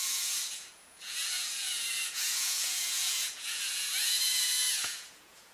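LEGO Mindstorms NXT servo motors driving a small Lego Technic robot in three spurts. The geared motors give a rasping whine that rises and falls in pitch as they speed up and slow down. It stops about four and a half seconds in.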